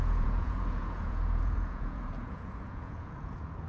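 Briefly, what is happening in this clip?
Street traffic.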